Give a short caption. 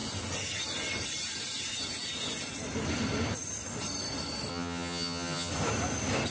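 Loaded timber wagons of a freight train rolling past close by, wheels squealing in thin high tones with a knock now and then from the running gear.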